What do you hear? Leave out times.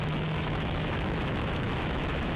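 Motorcycle engine running at track speed under heavy wind rush on the microphone.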